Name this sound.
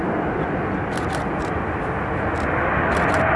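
jet airliner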